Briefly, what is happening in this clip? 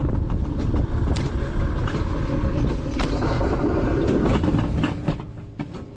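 Alpine coaster sled rumbling and rattling along its metal rail track.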